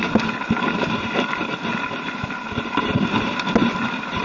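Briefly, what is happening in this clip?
Mountain bike ridden over rocky, stony singletrack: tyres rumbling on loose gravel and stones, with frequent sharp knocks and rattles from the bike over the bumps. A steady high buzz runs underneath.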